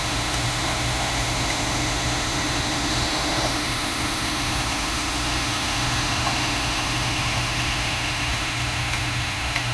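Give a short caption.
Wilesco D20 model steam engine's boiler heating over burning dry-fuel tablets, giving a steady sizzling hiss as steam pressure builds. A few sharp clicks.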